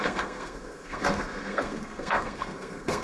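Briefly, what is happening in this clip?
Footsteps scuffing and knocking on the rocky floor of a mine tunnel: a handful of uneven steps.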